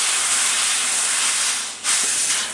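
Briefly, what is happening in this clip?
Fiber laser cutting head cutting 1 mm stainless steel sheet, its assist gas blowing through the nozzle as a loud high hiss.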